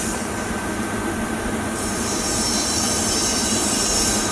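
Steady mechanical background noise with a faint constant whine and a high hiss that fades for about a second and a half near the start, then comes back.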